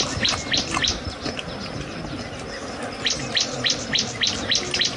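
A bird calling: a rapid series of short, high chirps, about three or four a second. One bout comes at the start, and a longer one from about three seconds in, over a faint outdoor background.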